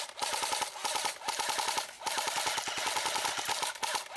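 Airsoft gun firing full-auto in several long bursts of rapid clacks, each run carrying a steady whine, with short breaks between the bursts.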